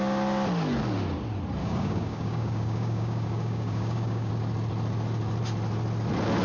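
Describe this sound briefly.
Pro Mod drag car's V8 engine heard from inside the cockpit, idling loudly and steadily.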